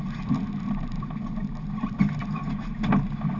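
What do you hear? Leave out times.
A fishing boat's engine running with a steady low hum, under water washing against the hull, with scattered light knocks and clicks.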